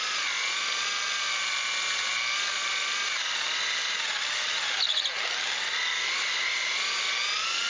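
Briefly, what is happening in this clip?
Electric drill with a twist bit boring into a hard drive's platter: the motor whine wavers in pitch as it labours under load, hard going through the disc.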